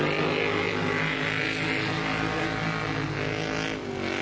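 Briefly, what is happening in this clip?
Side-by-side UTV engines running and revving, the pitch repeatedly rising and falling as they accelerate and back off.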